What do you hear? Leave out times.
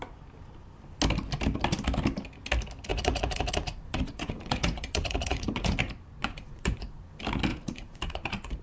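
Typing on a computer keyboard.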